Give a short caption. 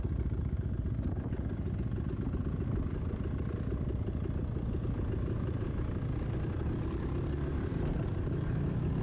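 Beta enduro dirt bike engine running under load on a trail ride, its revs rising and falling repeatedly as the throttle is opened and closed.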